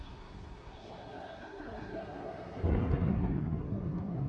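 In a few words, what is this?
thunder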